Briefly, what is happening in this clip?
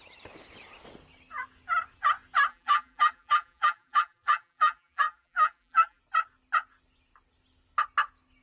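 Wild turkey yelping.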